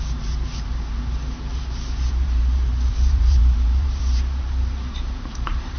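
Polishing cloth rubbing along a knife blade: faint, irregular swishing strokes over a low rumble.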